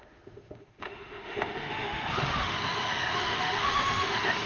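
Cordless drill boring into a plastic rifle stock: the motor speeds up about a second in, then whines steadily under load and stops just before the end.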